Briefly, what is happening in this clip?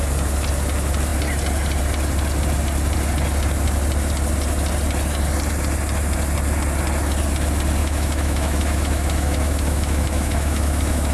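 Black gram thresher running steadily: a constant low engine hum under an even, noisy hiss from the threshing machinery.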